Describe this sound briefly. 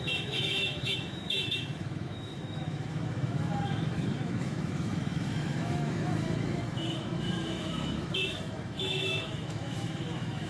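Busy market street: a steady din of traffic and voices.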